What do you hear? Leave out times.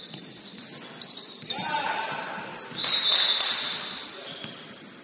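Basketball game in a gym: sneakers squeaking on the hardwood court and a ball bouncing, with a few sharp knocks and short high squealing tones.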